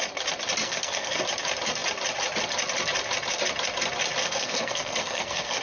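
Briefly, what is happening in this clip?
Domestic sewing machine stitching fabric.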